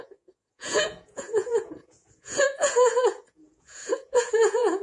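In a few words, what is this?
laughter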